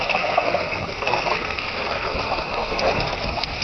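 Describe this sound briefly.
Shallow lake water splashing and trickling as a pug wades through it at the shoreline.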